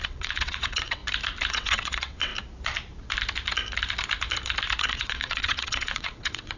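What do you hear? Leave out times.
Continuous fast typing on a stock, unmodded Keychron Q4 60% mechanical keyboard fitted with clicky Gateron G Pro Blue switches and Keychron OSA double-shot PBT keycaps: a dense run of sharp key clicks, broken by a few brief pauses.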